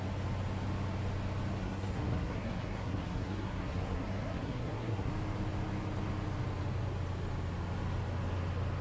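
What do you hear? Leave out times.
Hino 500 truck's diesel engine running steadily while driving, heard from inside the cab.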